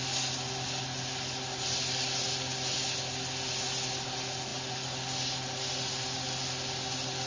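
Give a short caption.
New York strip steaks sizzling steadily in a hot ridged grill pan.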